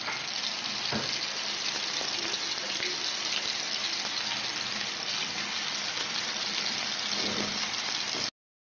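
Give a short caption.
Chicken shami kababs sizzling as they shallow-fry in oil on a flat griddle: a steady high hiss.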